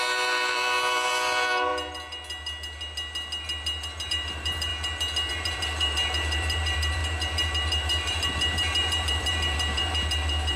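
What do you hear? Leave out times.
Freight train's diesel locomotives passing, the air horn sounding a long blast, a short one and another long one over a steady low rumble.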